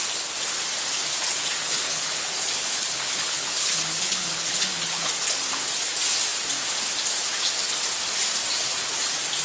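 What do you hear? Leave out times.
Steady rain falling, an even hiss dotted with many small drop taps.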